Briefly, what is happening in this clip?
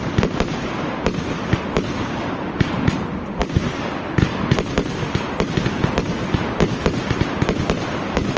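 Aerial fireworks.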